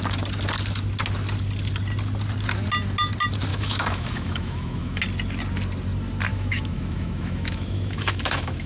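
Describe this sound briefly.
Scattered light clinks and taps of tableware and utensils, a few with a short metallic ring, over a faint steady low hum.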